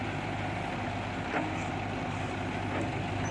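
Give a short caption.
JCB 3DX backhoe loader's diesel engine running steadily as the backhoe digs and loads soil.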